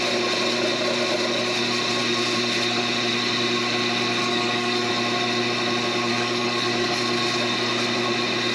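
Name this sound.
drill press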